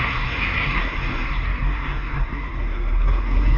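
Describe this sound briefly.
Dirt bike engine revving up and easing off over and over as it is ridden along a rough trail, its pitch sweeping up and down, with a few knocks from the bike over the ground.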